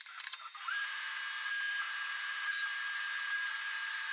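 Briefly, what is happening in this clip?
Tormach 1100MX CNC mill running a dry-run program with the tool above the work and the coolant off, so nothing is cut. A few sharp ticks come first.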